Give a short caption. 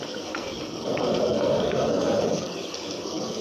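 Bread cutlets shallow-frying in hot oil: a steady sizzle with scattered small crackles and pops.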